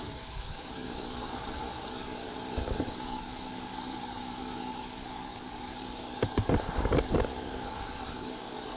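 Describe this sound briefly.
High-pressure sewer jetter's engine and pump running steadily while the jetting hose works in the drain line.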